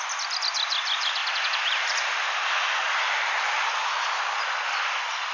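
John Deere 7530 tractor working under load while ploughing, a steady, even mechanical noise without rhythm. Over the first two seconds a songbird sings a quick descending run of high notes above it.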